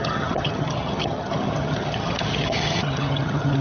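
Hands working a raw whole chicken and a wooden spoon of sauce: a few sharp clicks and light taps, five in all, spread unevenly across a quiet, steady outdoor background.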